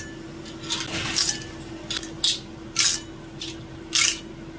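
Cooked clams in their shells being scooped with a metal utensil into a ceramic bowl. The shells clatter and clink against the bowl and each other in about five separate bursts, with the utensil scraping. A steady low hum runs underneath.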